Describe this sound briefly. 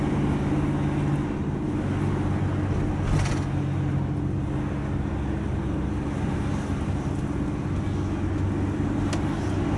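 Van engine and road noise heard from inside the cab while driving at a steady speed.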